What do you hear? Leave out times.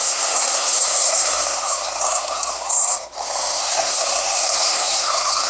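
Radio-controlled model Panzer IV tank driving over grass.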